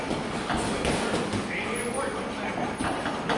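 Boxing sparring in a ring: feet shuffling and squeaking on the canvas and scattered punches thudding, over background voices.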